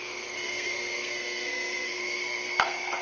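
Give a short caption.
KitchenAid stand mixer running with its meat-grinder attachment, grinding strips of raw bacon: a steady high motor whine.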